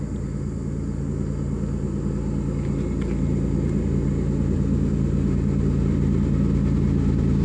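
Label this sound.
freight train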